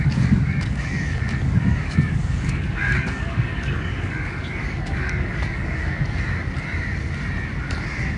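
Many crows cawing together in the trees, a continuous chorus of overlapping calls, over a low rumble.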